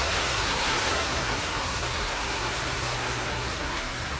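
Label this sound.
waves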